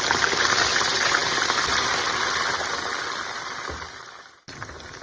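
Pieces of goat meat sizzling as they fry in hot oil in a frying pan: a loud, even hiss with many small pops. It fades out about four seconds in, then comes back much quieter.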